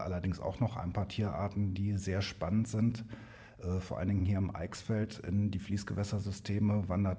gut herbigshagen - bei der sielmann-stiftung
Produktion: Deutschlandradio Kultur/Norddeutscher Rundfunk 2009